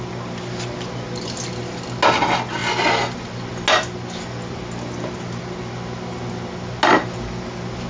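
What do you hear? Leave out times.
Plant pots, saucers and a plastic watering can knocked and set down in a stainless steel sink: half a dozen separate sharp clinks and clunks.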